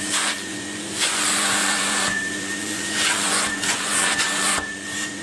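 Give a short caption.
Numatic tub vacuum cleaner running with a steady motor hum and a thin high whine.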